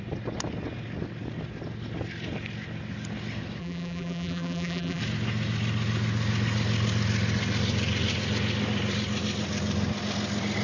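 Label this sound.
freight train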